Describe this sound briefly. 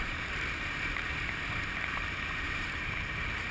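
Steady wind and road noise from a Honda motorbike riding along, with its engine running underneath at an even pace.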